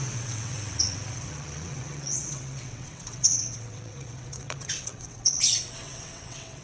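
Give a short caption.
Lovebirds giving short, high chirps and squeaks, about half a dozen scattered through.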